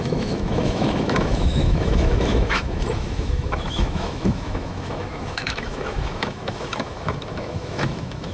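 Hand work at a car's steering column: scattered small clicks and knocks of parts being handled, over low rumbling handling noise, with a close double click about five and a half seconds in.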